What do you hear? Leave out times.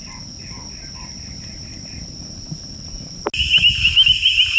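Insects chirring as a steady high-pitched drone.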